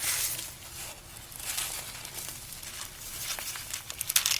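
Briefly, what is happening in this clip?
Crumbly powder blocks being crushed and crumbled in a steady run of crunching and crackling, in uneven waves.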